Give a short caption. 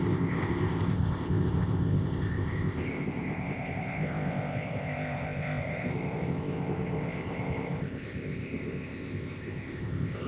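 Pressurised liquid-fuel blowtorch (hand-pumped blowlamp) burning with a loud, steady roar as its flame singes the hair off a buffalo head.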